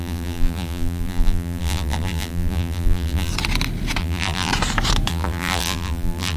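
Paper pages of a picture book being handled and turned: a run of short rustles and crinkles about one and a half seconds in, over a steady low hum.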